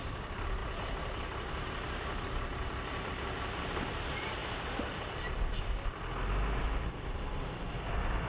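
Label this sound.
reversing alarm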